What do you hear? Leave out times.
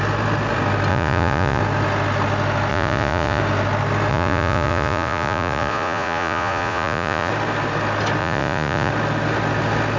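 Diesel engine of a Case crawler machine running steadily.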